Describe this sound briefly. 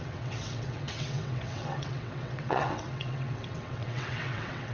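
Spring rolls frying in a pan of oil, faintly crackling over a steady low hum.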